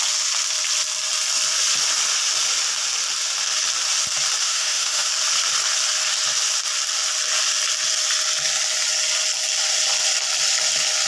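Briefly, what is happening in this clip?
Ginger paste frying in hot oil with whole spices (cumin seeds, dried red chillies, bay leaves) in a nonstick kadai: a steady, even hiss and sizzle. A spatula stirs through it with occasional light scrapes and knocks.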